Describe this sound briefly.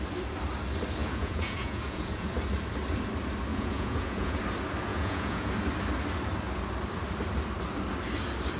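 Freight train of tank cars, covered hoppers and boxcars rolling past: a steady rumble of steel wheels on rail, with clickety-clack over the rail joints and short high wheel squeals now and then.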